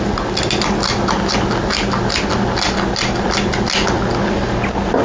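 Hand-twisted pepper mill grinding black pepper, its mechanism clicking in a quick run of about four clicks a second for a few seconds.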